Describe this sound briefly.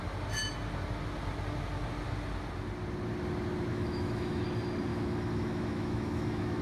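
Inside a Tangara electric train carriage with its new lightweight plug doors shut.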